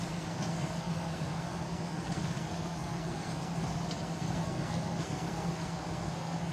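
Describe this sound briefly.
Scania L94UB bus's diesel engine running with a steady low drone, heard from inside the saloon together with road noise.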